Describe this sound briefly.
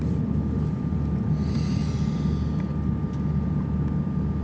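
Steady cabin hum inside an Airbus A330-200 waiting at the gate.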